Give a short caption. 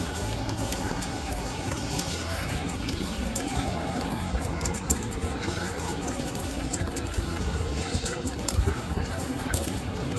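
Lake water lapping and trickling against the side of a small boat, with a steady low rumble.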